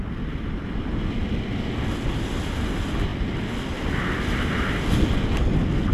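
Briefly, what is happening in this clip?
Wind rushing over an action camera's microphone on a paraglider in flight, a steady loud buffeting.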